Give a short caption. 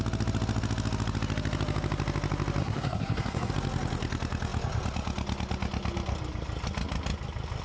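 Ursus C-330M tractor's two-cylinder diesel engine running steadily under ploughing load.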